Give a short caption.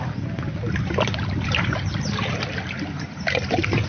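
Small waves of clear lake water lapping and trickling among shoreline rocks, an irregular patter of little splashes over a steady low rumble.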